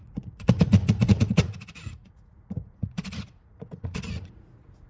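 Screwdriver backing out the Phillips screws that hold a plastic speaker cover in a car interior: a quick run of sharp clicks about a second in, then two shorter bursts of scraping and clicking.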